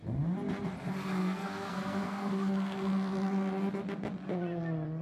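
Daihatsu Mira Turbo and Honda Civic EP3 accelerating hard off a drag strip start line: engine revs sweep up within the first second and hold high, then drop at a gear change about four and a half seconds in and start climbing again.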